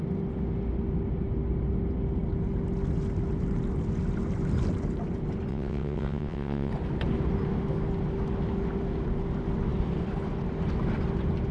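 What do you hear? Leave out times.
A marine engine running steadily, a low rumble with one constant hum that does not change.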